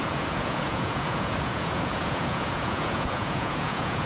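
Shallow rocky river rushing through rapids: a steady, unbroken wash of water noise.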